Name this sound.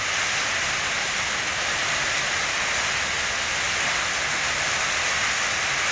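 hiss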